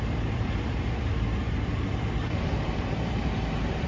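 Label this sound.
fire engine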